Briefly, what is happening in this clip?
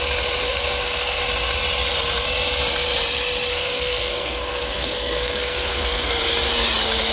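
Small cordless one-handed mini chainsaw running with a steady high motor whine, its chain cutting into dead brush.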